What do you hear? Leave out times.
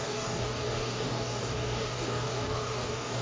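Steady hum and hiss of background room noise, with a few faint clicks of a computer mouse.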